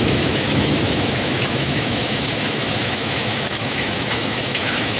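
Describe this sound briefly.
Heavy rain falling steadily, a dense even hiss of rain on leaves and pavement, swelling slightly at times.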